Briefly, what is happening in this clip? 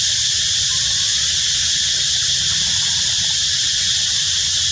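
Loud, steady, high-pitched insect chorus running without a break.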